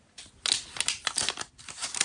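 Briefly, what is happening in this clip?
Black plastic insulating wrap being peeled off a 2.5-inch laptop hard drive: crinkling and tearing of the sheet and its adhesive in rapid scratchy bursts.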